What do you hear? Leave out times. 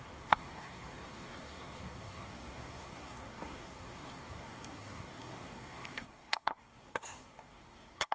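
Kitchen knife chopping on a thick round wooden chopping board. A few scattered cuts come first.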